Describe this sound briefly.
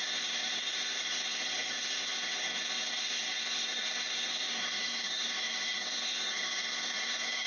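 Lincoln Electric Aspect 230 AC TIG arc welding 6061 aluminum at 125 Hz AC frequency and 70 balance: a steady, loud electric buzz that holds one pitch with a hiss over it.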